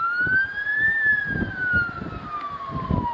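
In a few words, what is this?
warning siren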